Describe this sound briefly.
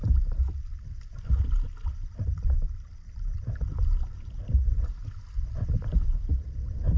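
Seawater sloshing and splashing close to the microphone as the camera is waded out through shallow water, heard as an uneven low rumble that swells and falls.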